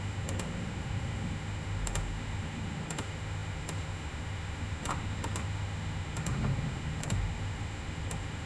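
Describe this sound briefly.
Scattered, sharp clicks of a computer mouse and keyboard, about a dozen at irregular intervals, over a faint steady low hum.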